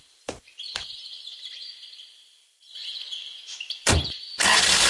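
Birds chirping with a few light clicks, then a Mercedes-Benz W124 saloon's door shut with a single thunk about four seconds in. Its engine starts half a second later and runs on.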